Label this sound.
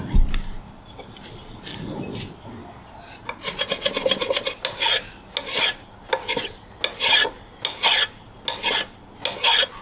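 hand plane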